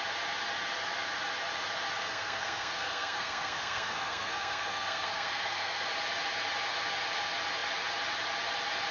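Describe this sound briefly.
Hand-held hot-air blower running steadily, a constant motor whine over rushing air. It is being used to heat-test a combined CO and heat fire detector until it goes into alarm.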